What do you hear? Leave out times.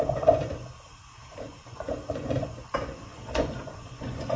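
Chopped vegetables tipped from a steel plate into a saucepan, dropping and rattling into the pan in scattered bursts.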